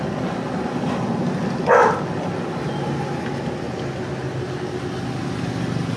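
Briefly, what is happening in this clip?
Motorcycles passing one after another on the road, their engines running steadily. The sound swells as the bikes go by and eases off between them.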